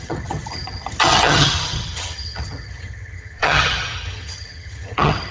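Folding metal scissor steps clattering as they are collapsed and slid back into their storage mount under a camper truck's rear bumper: several sharp metal clanks with light rattling between them, the loudest about three and a half seconds in.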